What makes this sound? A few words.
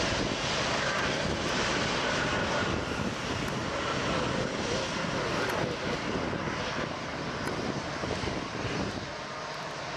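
airplane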